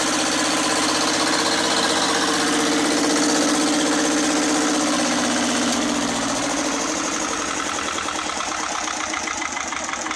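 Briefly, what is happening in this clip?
Lister ST2 two-cylinder air-cooled diesel running with its rocker covers off, rough, with 'phlegm in her throat' after its fuel system was bled.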